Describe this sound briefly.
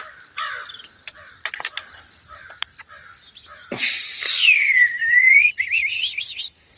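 Crows calling repeatedly from the treetops, a noisy run of caws, which the hiker takes for birds unhappy with people coming through.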